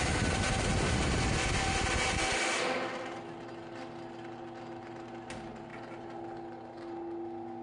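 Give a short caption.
Central Machinery 14-inch bandsaw, geared down for metal, runs with a steady hum.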